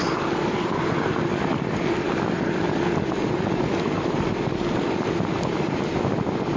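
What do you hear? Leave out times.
Steady rolling noise of a bicycle on pavement: a constant tyre hum with many small rattling ticks.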